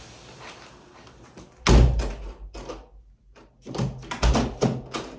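Heavy thuds and knocks ringing in a bare concrete-block room: one loud bang about one and a half seconds in, then a cluster of several knocks a couple of seconds later.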